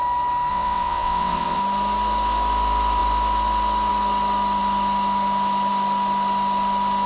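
Electric blade motor of a homemade mower unit spinning its cutting knife. Its hum rises in pitch over about a second as it speeds up from 2000 to 3000 rpm, then holds steady. A steady high whine runs throughout.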